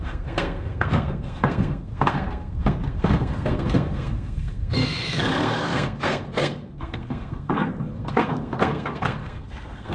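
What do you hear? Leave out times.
Corrugated steel wall panel being handled and pressed into place, clattering and knocking.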